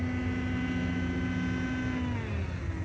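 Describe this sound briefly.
RC model helicopter's small engine running at a steady high pitch, with the rotor pulsing underneath.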